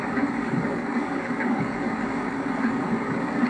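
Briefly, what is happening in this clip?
Steam engine running: a steady, loud rumble and rush with faint scattered ticks.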